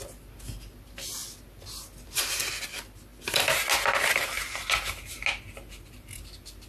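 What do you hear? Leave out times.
A sheet of origami paper being folded and creased by hand: short bursts of crinkling and rustling paper, coming in several clusters with quiet gaps between.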